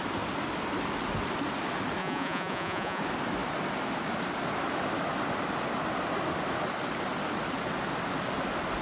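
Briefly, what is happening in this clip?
Shallow, rocky stream running over stones and small riffles: a steady rush of flowing water.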